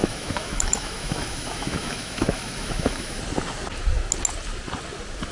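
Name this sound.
footsteps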